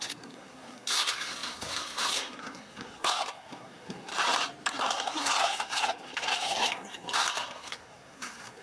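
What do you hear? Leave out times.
Cooked crabs being broken apart by hand: shells cracking and crunching, with pieces clattering onto a steel plate. The sound comes in several bursts.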